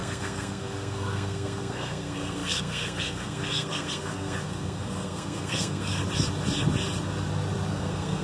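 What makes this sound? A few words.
cloth wiping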